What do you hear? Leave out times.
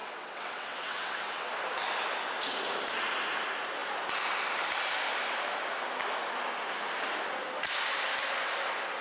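Ice hockey play: skate blades scraping and carving across the ice in swelling swishes, with a few sharp clacks of sticks and puck.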